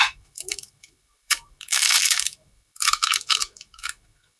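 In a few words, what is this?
candy wrapper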